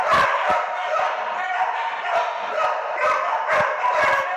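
Several kennel dogs barking and yipping over one another without a break.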